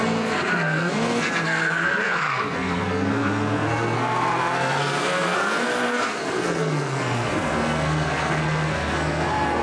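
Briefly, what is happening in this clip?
Drag-strip car engines.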